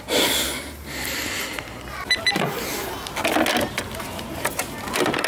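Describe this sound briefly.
Plastic clicks and knocks from an EGO LM1903E-SP 56V battery lawn mower as its battery-compartment lid is opened and the battery pack is unlatched and pulled out, in several short clusters of sharp clicks.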